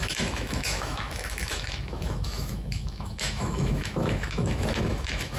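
A pug eating dry kibble from its bowl: faint, irregular crunching and chewing with small clicks, the sharpest about three and a half seconds in.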